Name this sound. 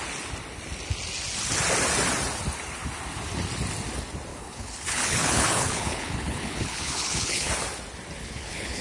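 waves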